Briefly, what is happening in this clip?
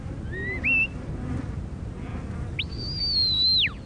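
Sheepdog handler's whistle commands to a working border collie.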